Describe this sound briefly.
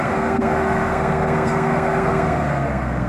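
Sonalika tractor's diesel engine running under load as it hauls a loaded trailer up a muddy, rocky slope, with a couple of clanks.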